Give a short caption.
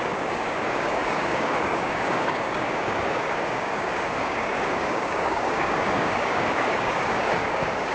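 Sea waves breaking and washing over coastal rocks: a steady, loud hiss of surf without a break.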